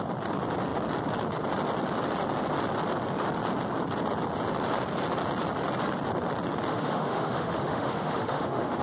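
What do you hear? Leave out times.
Steady wind and road noise of a passenger van driving at speed on a highway, an even rush with no breaks.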